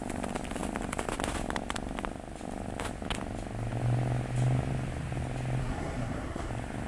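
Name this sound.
cat purr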